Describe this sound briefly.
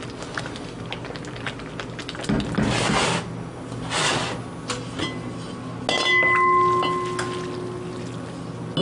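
Cookware clattering on a stovetop.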